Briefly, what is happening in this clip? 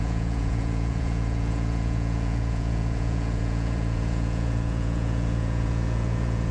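Tarpan 239D's Perkins diesel engine running steadily under way, heard from inside the cab, with a steady low drone.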